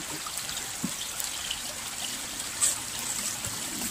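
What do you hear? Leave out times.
Shallow stream trickling over stones, a faint steady wash of water.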